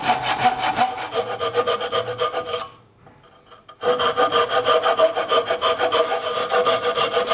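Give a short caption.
Hand saw cutting through a wooden board held in a bench vise.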